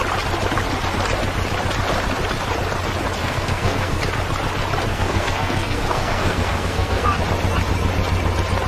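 Lionesses wading through shallow river water, a steady churning and splashing of water around their legs, over a steady low drone.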